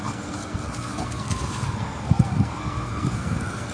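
An emergency-vehicle siren wailing, its pitch sliding slowly down and then back up, over a steady low rumble. A few low thumps come just past halfway.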